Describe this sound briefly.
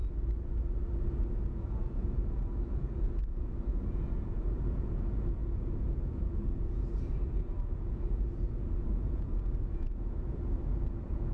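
A car on the move: steady engine and road noise, a loud low rumble with a constant hum running through it.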